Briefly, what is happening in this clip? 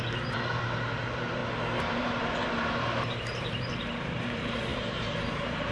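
A motor runs steadily with a low hum, with a few faint light ticks over it.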